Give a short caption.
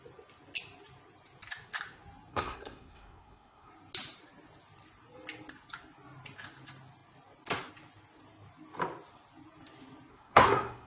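Eggs being cracked one after another on the rim of a ceramic bowl.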